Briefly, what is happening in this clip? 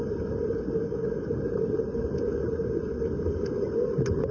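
Muffled underwater rumble picked up by a camera submerged in a waterproof case.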